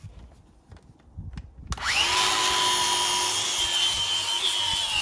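Angle grinder with a bristle disc spinning up about one and a half seconds in, its whine rising quickly and then running steady while the disc scrubs the surface of a steel plate clean. A few faint handling clicks come before it starts.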